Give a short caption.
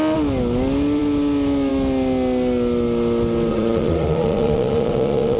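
Suzuki GSX-R1000 superbike's inline-four engine at racing revs, heard from on board.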